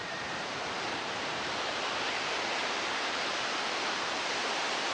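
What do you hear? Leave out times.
Ocean surf breaking and washing in the shallows, a steady rushing of waves.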